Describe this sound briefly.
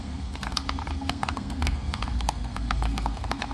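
Fast typing on split mechanical keyboards: a rapid, continuous run of key clicks at around 80 words a minute.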